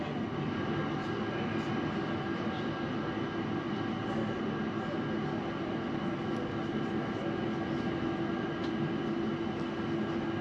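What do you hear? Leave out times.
Cairngorm Mountain Railway funicular in motion: the carriage climbing through the tunnel toward the top station on its moving haul cable. It makes a steady, loud rumble with several constant humming tones throughout.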